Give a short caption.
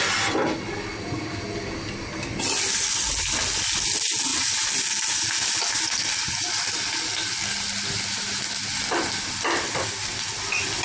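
Sliced onions sizzling in hot oil in a metal karahi, with a metal spatula scraping and clacking against the pan as they are stirred.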